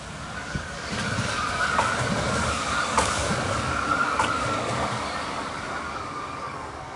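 CAF Urbos 100 light rail tram passing close by: a rumble with a steady whine that swells as it goes past, a few sharp clicks, then fades as it moves away.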